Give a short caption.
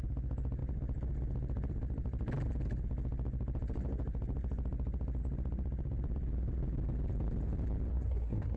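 Enduro motorcycle engine running close to the microphone, loud and steady.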